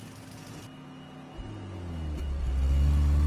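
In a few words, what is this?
car engine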